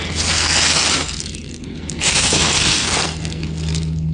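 Thin plastic grocery bag crinkling and rustling as it is pulled open around a packaged roast, in two spells with a short pause about a second in.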